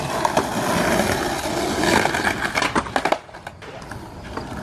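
Skateboard wheels rolling over a stamped-concrete bank, with several sharp clacks of the board hitting the ground, the loudest near the three-second mark; after that the rolling dies away.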